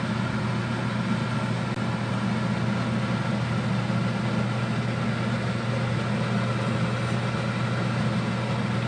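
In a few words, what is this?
sizzling food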